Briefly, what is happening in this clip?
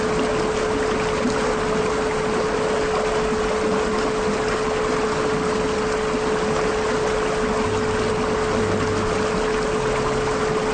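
A steady pure tone at about 432 Hz held without a break over an even bed of running-water noise. This is the backing of a subliminal affirmation track.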